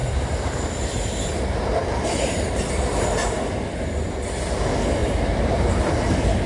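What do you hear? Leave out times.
Freight train's container wagons rolling past: a steady rumble of steel wheels on rail with scattered clicks and brief high-pitched wheel squeals.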